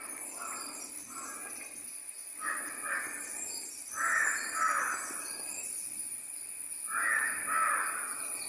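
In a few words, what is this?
crow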